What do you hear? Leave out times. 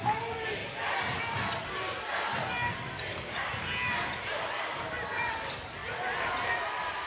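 Basketball game play: a ball bouncing on the court again and again, under the voices of players and crowd.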